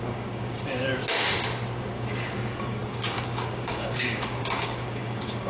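Steel hand tools, vice grips among them, clanking against a small single-cylinder engine: one sharp loud clank with a short ring about a second in, then a run of lighter metallic clicks and clinks.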